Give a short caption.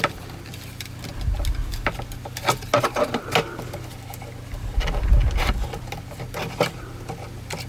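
Handling noise of baling wire and a cardboard picture box on a table: scattered light clicks, scrapes and rustles as the wire is worked by hand.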